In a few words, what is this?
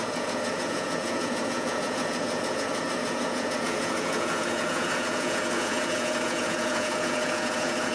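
band saw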